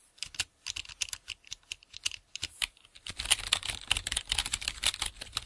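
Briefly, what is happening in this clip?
Computer keyboard typing.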